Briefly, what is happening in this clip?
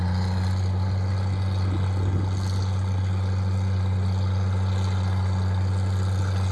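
Small tractor's engine running steadily at a constant pitch while working the field: a continuous low drone with no revving or changes.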